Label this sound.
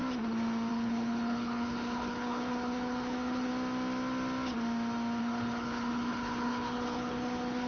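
race car engine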